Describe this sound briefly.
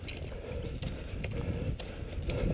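Cross-country skis sliding over a thin, freshly broken snow track, with a steady run of short clicks and crunches from the pole plants and strides.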